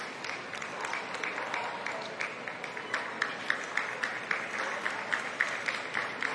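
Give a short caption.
Ringside audience applauding steadily.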